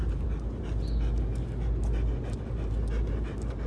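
Great Pyrenees dog panting with quick, steady breaths.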